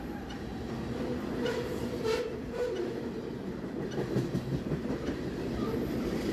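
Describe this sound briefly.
Freight train of hopper and tank cars rolling past close by at a steady speed: a loud, continuous rumble of steel wheels on rail, with clusters of sharp clicks and clacks from the wheels.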